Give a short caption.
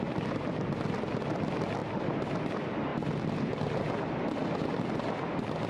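Firecrackers packed inside a burning Ravan effigy going off in a rapid, unbroken crackle of many small bangs.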